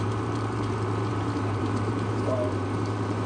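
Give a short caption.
Steady hiss of rain, with a constant low hum underneath.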